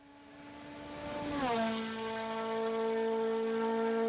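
A sustained pitched tone, rich in overtones, that fades in, slides down in pitch about one and a half seconds in, then holds steady and loud.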